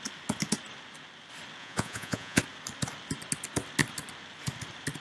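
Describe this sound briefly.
Typing on a computer keyboard.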